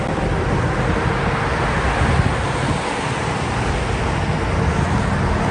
Sound effects > Vehicles
Sun Dec 21 2025 (14)
Car passing by in highway